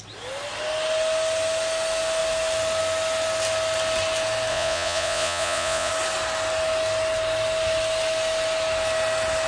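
Deerma DX900 handheld vacuum cleaner with a narrow crevice nozzle switched on: its motor spins up to a steady high whine within the first second, over a rushing air hiss, as it sucks up sand and leaf bits.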